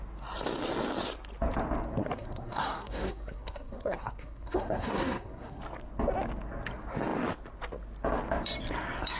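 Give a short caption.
Close-miked eating of saucy spicy instant noodles.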